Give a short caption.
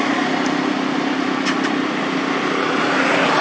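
Motor vehicles passing one after another, each swelling up and fading away, several times over.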